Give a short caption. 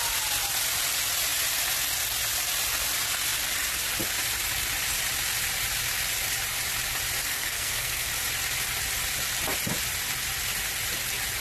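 A few light knocks.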